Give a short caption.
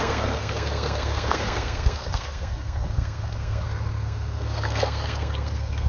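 Ocean surf breaking.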